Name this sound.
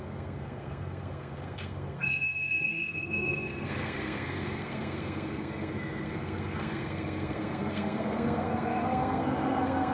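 electric locomotive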